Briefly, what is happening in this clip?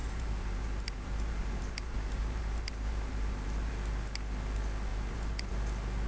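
A steady low electrical hum with hiss.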